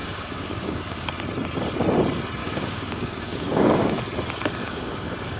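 Wind buffeting the microphone in a steady rumble, swelling in two gusts about two and three and a half seconds in.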